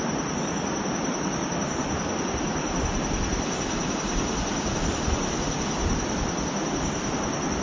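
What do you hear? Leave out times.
Insects trilling steadily at one high pitch, over a steady background hiss.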